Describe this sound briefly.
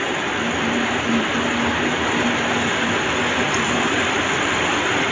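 Paddy rice seed pouring in a steady stream from a sack into a plastic bucket of water, a dense continuous hiss that grows a little louder as the pour goes on.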